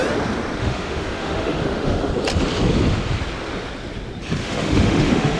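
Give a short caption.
Wind buffeting the microphone over the steady wash of surf.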